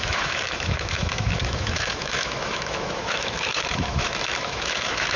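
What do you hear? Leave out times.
Plastic potato-chip packet crinkling in bursts of crackles as it is handled, opened and reached into.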